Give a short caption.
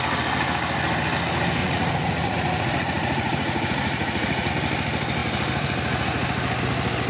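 Two-wheel power tiller's single-cylinder diesel engine running steadily with a fast, even chug as the tiller works through a flooded, muddy paddy field.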